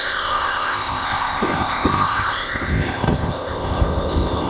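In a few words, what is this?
RC helicopter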